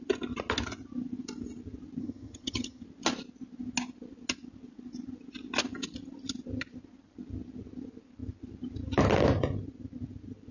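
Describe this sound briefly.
Handling of an embroidery machine control panel's metal mounting plate and circuit boards: scattered light clicks and knocks.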